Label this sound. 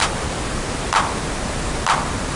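pink noise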